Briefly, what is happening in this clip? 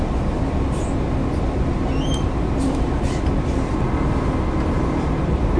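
Running sound heard inside a Tobu 10030-series electric motor car (field-chopper control) as it approaches a station.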